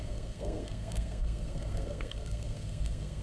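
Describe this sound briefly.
Underwater ambience picked up by a submerged camera: a steady low, muffled rumble of water noise with scattered faint crackling clicks and a faint low hum.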